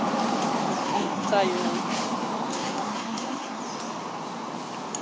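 Steady outdoor rushing noise that slowly fades away, with one short call falling in pitch about one and a half seconds in.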